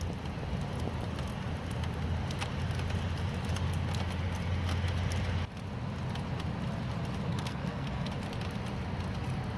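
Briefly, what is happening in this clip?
Steady rain: a dense hiss of drops with many small crackling ticks, over a low rumble.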